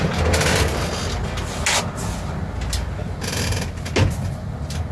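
Laptop bottom cover being picked up and handled: three sharp clicks and knocks, the loudest about two seconds in, with brief scraping and rubbing between them.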